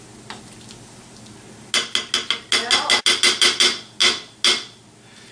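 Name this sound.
cooking pot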